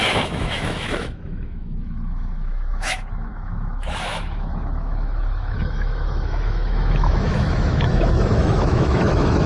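A plastic feed sack rustles briefly, then a hiss of splashing from the pond surface grows steadily louder as grass carp take feed, over a steady low rumble.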